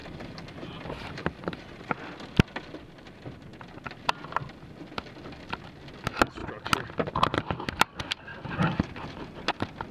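Rain pattering on the car, with many sharp, irregular taps of large drops striking the body, coming more thickly in the second half.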